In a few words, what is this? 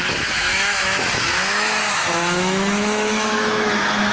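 snowmobile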